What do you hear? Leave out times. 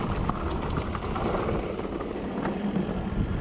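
Mountain bike riding a dirt trail at speed: steady tyre roar and wind buffeting the microphone, broken by many small clatters and knocks from the bike over rough ground.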